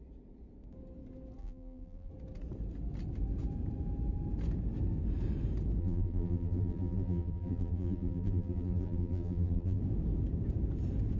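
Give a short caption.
Jet airliner's engines spooling up to takeoff thrust, heard from inside the cabin.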